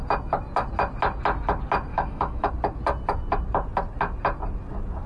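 Chipping hammer striking the rusty steel plating of a ship's hull, knocking off rust and paint down to bare iron. Quick, even strikes, about four to five a second, that stop about a second before the end.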